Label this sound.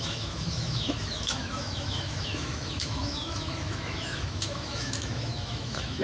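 eating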